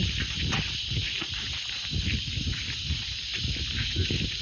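Footsteps on a concrete path, irregular soft thuds, under a steady high outdoor hiss, with one sharp click about three quarters of a second in.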